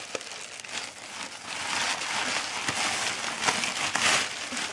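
Plastic mailer bag crinkling and rustling as it is pulled open by hand, loudest about halfway through.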